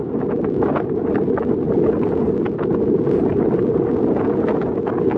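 Wind buffeting the camera microphone: a loud, steady low noise with frequent short crackles from the gusts.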